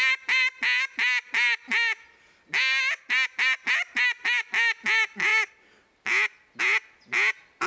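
Acrylic Mallard Hammer 2 duck call blown in a mallard hail call: loud quacks in runs of about eight or nine. Then come three longer quacks, and a faster run of short quacks near the end.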